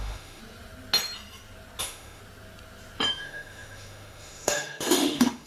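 Glass pot lid clinking against a stainless steel pot: three single ringing clinks about a second apart, then a quick cluster of clinks and knocks near the end as the lid is set on.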